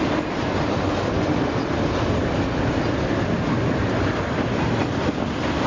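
Double-stack intermodal container cars of a freight train rolling past close by: a loud, steady rumble of steel wheels on the rails.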